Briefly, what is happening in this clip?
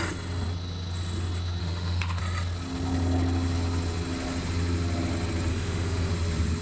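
Wood lathe motor running with a steady low hum.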